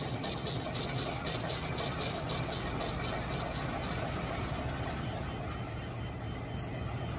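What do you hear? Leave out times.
Toy train running.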